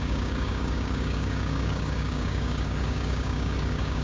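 Outrigger fishing boat's engine running steadily while the boat is under way.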